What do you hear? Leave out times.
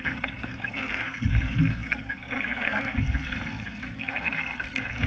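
Water rushing and splashing around a canoe as a single-blade paddle drives it across a lake.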